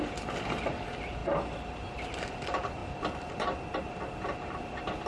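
Irregular light clicks and clinks of hand tools such as spanners being handled and worked on bolts, with one louder knock about one and a half seconds in, over a faint steady hum.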